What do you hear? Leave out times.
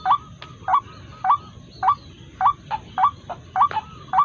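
White-breasted waterhen calling.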